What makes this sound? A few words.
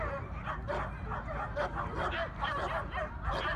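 dog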